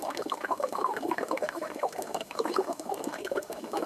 Forêt Domaniale de Mormal, France - Small stream under a thick layer of ice
The recorder is placed directly on the ice, water flows beneath it.
France métropolitaine, European Union, 12 February 2012, 15:08